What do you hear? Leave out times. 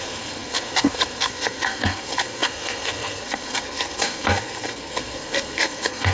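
Ink blending tool being tapped on a black ink pad and dabbed along the edges of paper pieces: a run of light, irregular knocks with soft rubbing between them.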